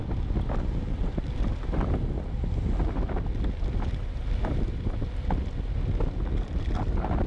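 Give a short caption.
Wind buffeting the microphone of a camera carried on a moving bicycle, a loud steady low rumble with frequent irregular knocks and rattles.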